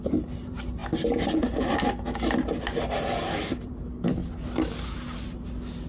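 Hands handling a cardboard watch box and a leather watch pouch: rubbing and scraping with a few light knocks, busiest in the first half and quieter near the end.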